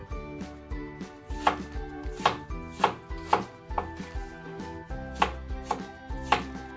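Chef's knife dicing an apple on a wooden cutting board: about ten sharp, irregularly spaced knocks as the blade cuts through the fruit and strikes the board.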